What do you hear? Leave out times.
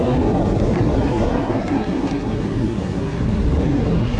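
Ocean surf washing onto the beach, with wind buffeting the microphone: a steady, loud rush that stays much the same throughout.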